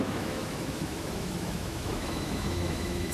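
Steady heavy rain with low rumbling thunder: a thunderstorm. A voice starts speaking right at the end.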